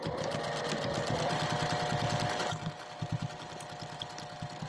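Sewing machine stitching a seam, the needle running in a rapid even rhythm. It runs at a steady speed, goes noticeably quieter about halfway through, and stops shortly before the end.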